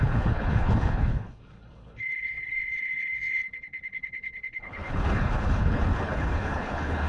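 Driving noise of a truck on the road, cut off about a second in. A high warning alarm in the truck's cab then sounds a steady tone for over a second and breaks into rapid beeping, signalling a vehicle motion control system failure. The truck's driving noise returns about four and a half seconds in.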